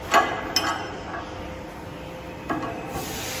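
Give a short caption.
Steel hand tools and the clamp collar of a portable line boring bar clinking as a hex key is worked by hand: a few short, sharp metal clicks.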